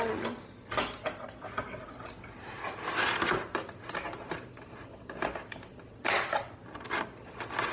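Scissors snipping through a clear plastic blister pack, with the stiff plastic crackling and clicking between cuts. One sharp snap, about three-quarters of the way through, is the loudest.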